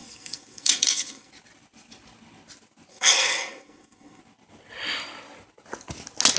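Plastic CD jewel case being handled: two sharp clicks about a second in, two short soft rustles in the middle, and a quick run of louder clicks and knocks near the end.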